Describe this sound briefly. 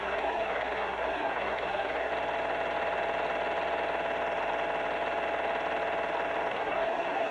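Film projector running steadily, its motor and mechanism making a constant whirring hum.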